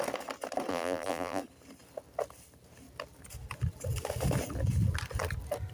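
Dry mud balls crushed by hand, crackling and crumbling, with loose powdery dirt sifting down into a plastic tub. Dull thumps come about four and a half seconds in as the crumbled clumps drop.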